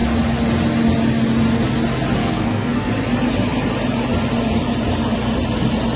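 Self-propelled forage harvester running steadily under load as its header cuts tall crop, an even mechanical rushing noise. A steady hum at one pitch drops away about one and a half seconds in.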